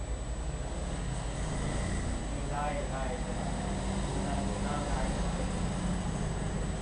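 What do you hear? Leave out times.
Road vehicle passing nearby.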